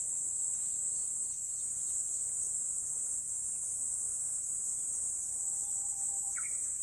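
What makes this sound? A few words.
insects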